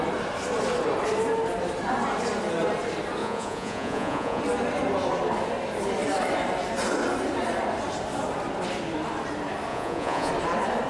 Passage des Étuves, Saint-Denis, France - Outside the Courthouse
This recording is one of a series of recording mapping the changing soundscape of Saint-Denis (Recorded with the internal microphones of a Tascam DR-40).